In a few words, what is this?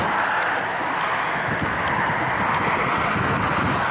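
horse hooves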